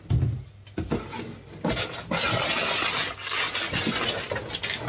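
A plastic shaker cup set down on a shelf with a low knock, then a cardboard shipping box handled and searched through: scraping and rustling of cardboard with a few knocks.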